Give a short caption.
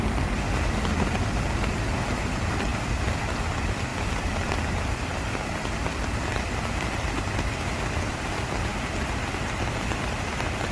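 Steady rain falling, mixed with the splashing of a small stream cascading over stones.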